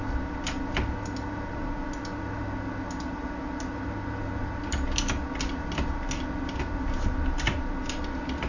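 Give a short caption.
Computer keyboard keys tapped in irregular short clusters, Blender shortcut keystrokes, over a faint steady hum.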